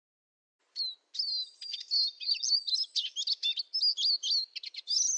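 Eurasian siskin singing: a fast, continuous run of high twittering notes that starts about a second in.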